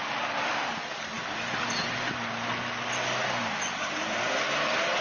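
Mitsubishi Pajero four-wheel drive's engine running at low revs as it crawls down a rutted muddy track, its pitch rising and falling a little as the driver works the throttle.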